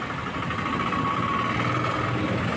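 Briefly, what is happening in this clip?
Street traffic passing.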